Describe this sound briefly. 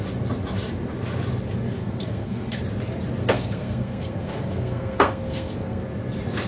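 Indian ringneck parakeet's beak biting and cracking kernels off a cob of green corn: irregular sharp clicks and cracks, about ten in all.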